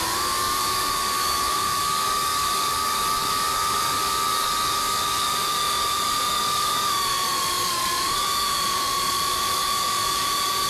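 FPV quadcopter's brushless motors and propellers whining at a steady throttle, heard from the quad's own camera over a loud rushing hiss of air. The pitch dips briefly about eight seconds in and then settles again.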